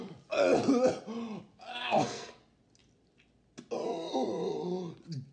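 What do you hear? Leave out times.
A man clearing his throat and groaning in a run of voiced bursts.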